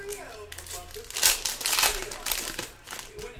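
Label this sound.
packaging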